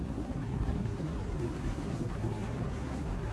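Steady low rumble of a volcanic eruption, a continuous deep noise without breaks.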